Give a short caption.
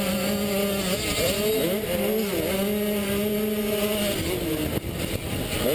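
Motocross bike engine revving hard and rising and falling in pitch over and over as the throttle is opened and shut through the track, heard close from a camera mounted on the bike. The revs drop sharply a few times.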